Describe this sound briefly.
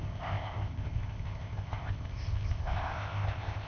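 Toyota pickup truck's engine running low and steady while the truck crawls down a rock ledge.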